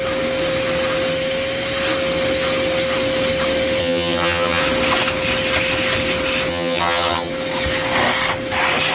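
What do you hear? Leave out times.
A motor-driven tool running with a steady, unchanging whine over a hiss, with scraping and rubbing noises on and off.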